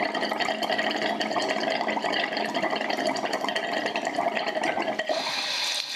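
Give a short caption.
Hot-water tap at a bathroom sink left running open to bleed air out of the lines while the electric water heater's tank refills.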